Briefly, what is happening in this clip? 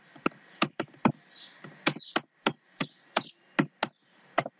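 Typing on a computer keyboard.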